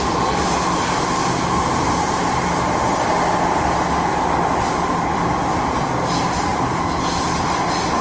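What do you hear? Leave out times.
Kawasaki C151 metro train running through an underground tunnel, heard from inside the car: a steady, loud rush of wheels on rail with a continuous low hum from the traction equipment.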